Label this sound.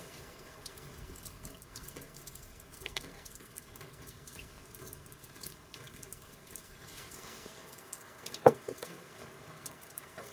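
spoon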